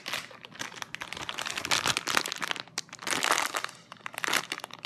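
Clear plastic wrapper crinkling as hands squeeze and turn a jumbo strawberry squishy inside it, in irregular crackly bursts that are heaviest in the middle and near the end.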